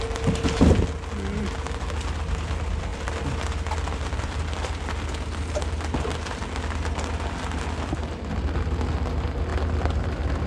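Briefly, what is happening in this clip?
Steady hiss of rain over a low rumble.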